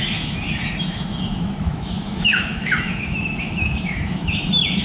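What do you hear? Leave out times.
Several songbirds singing in woodland, their short warbling and chirping phrases overlapping throughout, over a faint low steady hum.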